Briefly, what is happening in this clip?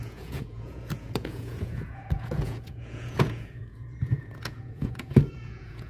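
Comic books being flipped through and handled: irregular light taps and clicks, over a steady low hum.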